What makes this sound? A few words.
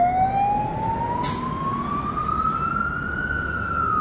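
siren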